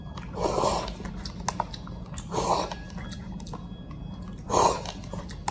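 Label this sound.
slurping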